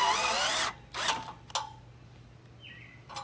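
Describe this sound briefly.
Cordless drill driving self-drilling screws through a metal bracket into a trailer's frame.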